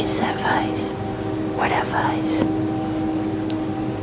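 A distant train horn holds a faint, steady chord of low tones, with two short bursts of soft whispering over it, one at the start and one about two seconds in.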